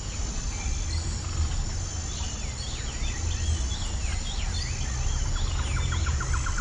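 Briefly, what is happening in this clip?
Wild birds chirping and trilling over a steady, high-pitched chirring of insects such as crickets, with a low rumble underneath.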